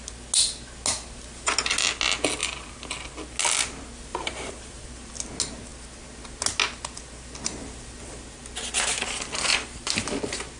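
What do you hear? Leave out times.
Plastic Lego pieces clicking and rattling as they are handled and pressed together: scattered single clicks.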